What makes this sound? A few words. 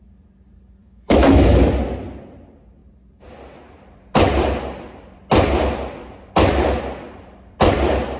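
gunshot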